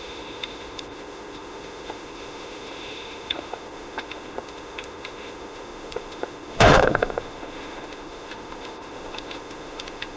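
Band-powered speargun fired underwater: one loud sudden shot about six and a half seconds in, fading within about half a second. Faint scattered clicks sound throughout.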